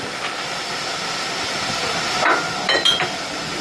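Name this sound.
steam locomotive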